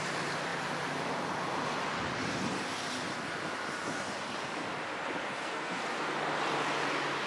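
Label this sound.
surf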